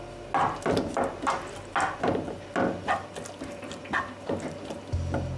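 Wooden spoon stirring flaked salmon in a non-stick frying pan, knocking and scraping against the pan about two or three times a second, starting about half a second in.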